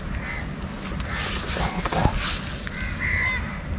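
A bird calling: a few short calls about three seconds in, over a steady outdoor background hiss.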